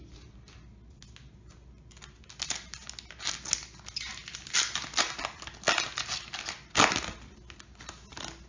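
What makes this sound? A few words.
foil wrapper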